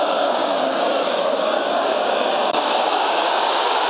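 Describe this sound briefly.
Steady, even rushing ambient noise picked up by a pitch-side microphone at a football ground, with no clear voices standing out.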